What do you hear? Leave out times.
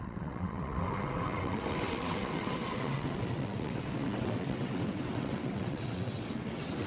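Freight train of fuel tank wagons passing close by, its wheels clattering over the rail joints.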